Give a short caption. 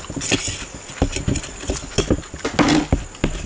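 Two people eating chowmein by hand from steel plates close to a table microphone: fingers scraping and tapping the metal plates, with wet chewing and slurping. Many short irregular clicks and clinks.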